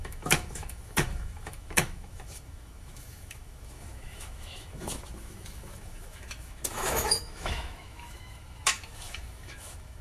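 A few light, scattered metallic clicks and knocks from car suspension and hub parts being handled, with a small cluster about three-quarters of the way through.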